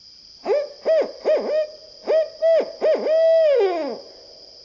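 An owl hooting: a rhythmic run of short hoots in two groups, the second ending in a long hoot that drops in pitch.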